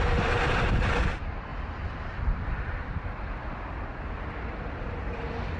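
Zero electric motorcycle riding past close by: a faint steady motor whine over tyre and wind noise. About a second in it cuts to a quieter steady outdoor wind hiss.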